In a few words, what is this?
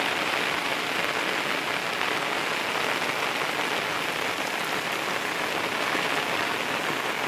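rain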